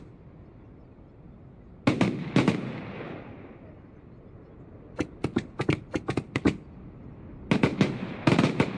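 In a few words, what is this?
fireworks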